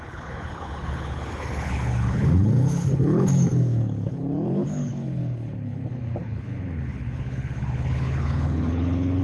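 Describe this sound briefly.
Car engines accelerating hard through the gears.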